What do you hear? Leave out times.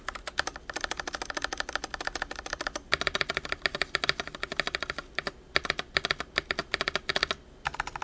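Typing on a Tecware Veil87 tenkeyless mechanical keyboard with its stock pre-lubed Pearl Purple light tactile switches: fast runs of keystrokes.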